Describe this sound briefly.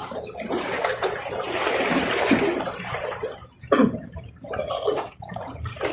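Small sea waves washing and sloshing against shoreline rocks in uneven surges.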